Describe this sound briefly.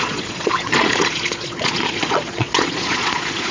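Hands and booted feet working through thick, wet mud: squelching and sloshing with trickling muddy water, in irregular bursts of sharp wet smacks.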